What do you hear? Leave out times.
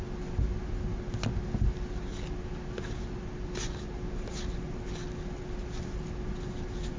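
Baseball trading cards sliding one by one off a hand-held stack.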